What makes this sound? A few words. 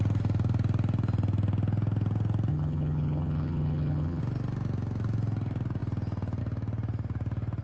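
utility vehicle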